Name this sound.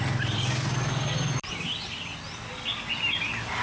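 young animals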